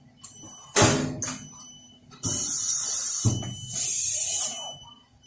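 Pneumatic welding-cell machinery: two heavy metallic knocks about one and three and a half seconds in, and a long hiss of compressed air exhausting for about two seconds from about two and a half seconds in, over a faint steady high tone.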